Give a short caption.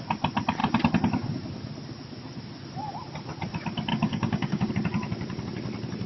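Fishing reel clicking in two runs of fast, even ticks.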